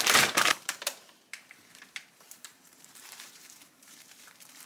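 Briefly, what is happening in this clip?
Crinkling of a plastic bag and a paper stock pouch handled by hands as dried pollack is packed into the pouch.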